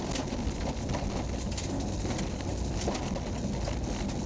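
Rally car's engine running under load on a gravel track, heard from inside the cabin as a steady drone, with frequent sharp clicks and knocks of gravel and stones striking the car.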